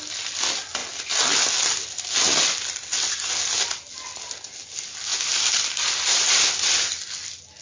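Thin clear plastic wrapping crinkling and rustling in irregular bursts as it is handled and pulled open around a folded saree.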